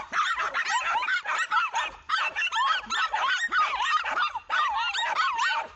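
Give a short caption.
Several dogs barking and yelping at once, high-pitched and overlapping almost without a break: a pack of dogs baying at a cornered lizard.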